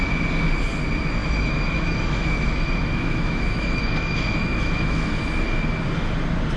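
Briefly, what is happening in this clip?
Interior running noise of an 81-760/761 Oka metro car moving slowly along a station platform: a steady low rumble with a constant high electrical whine.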